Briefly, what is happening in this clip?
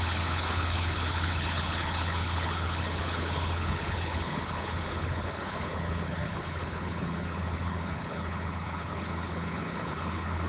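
1998 John Deere 9200 4WD tractor's diesel engine running, a steady deep drone.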